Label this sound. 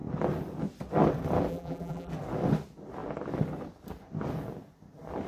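inflatable toy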